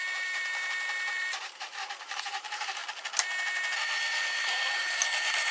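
Electric "points on" warning buzzer of a garden model tramway giving a steady high buzz, which signals that the points are set. About one and a half seconds in it breaks off for a stretch of rattling, then a sharp click, and a similar steady buzz takes up again.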